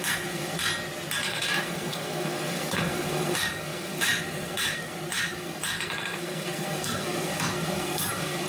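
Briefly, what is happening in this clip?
Hand hammer striking red-hot round steel stock on an anvil while forging a tong bit.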